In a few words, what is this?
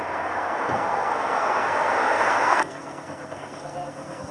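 boat engine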